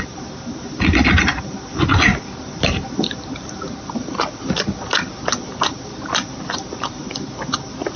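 A metal fork scrapes on a plate twice in the first couple of seconds. Then a person chews a mouthful of food, with a string of small wet mouth clicks.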